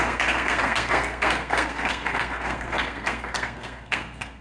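Audience applauding, many hands clapping at once, thinning out and dying away near the end.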